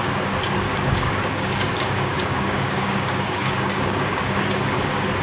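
Small irregular clicks and ticks of fingers and wire working at the terminals of a plastic switch board, over a steady low hum.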